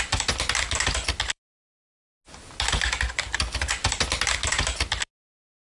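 Rapid computer-keyboard typing clicks in two runs, a pause of about a second between them, the second run cutting off abruptly about four and a half seconds in.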